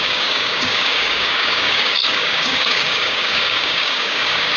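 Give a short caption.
Wet squelching of a hand kneading raw minced beef with egg and spices in a bowl, over a steady hiss.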